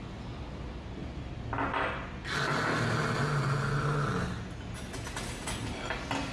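After a sip of makgeolli, a short cry and then a long drawn-out vocal exclamation of relish at the drink. Near the end comes a run of sharp clicks and clinks from tableware and kitchen scissors at the plate.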